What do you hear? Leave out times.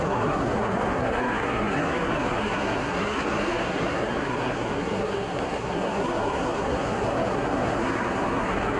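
Ocean surf washing on a sandy beach.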